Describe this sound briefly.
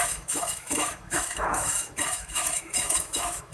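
Wooden spatula stirring and scraping rice grains with pieces of kencur and turmeric around a dry non-stick frying pan as they are dry-roasted.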